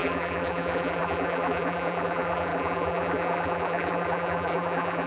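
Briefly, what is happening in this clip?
John Deere 6200 tractor's four-cylinder diesel engine idling steadily.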